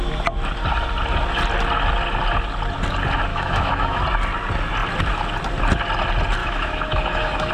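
Waterfall pouring down onto a bather in its plunge pool: a loud, steady rush of crashing, splashing water right at the microphone.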